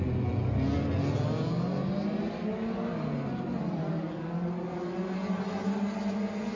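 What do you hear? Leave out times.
Several Nissan Pulsar race cars at full throttle along the straight, their engine notes climbing in pitch.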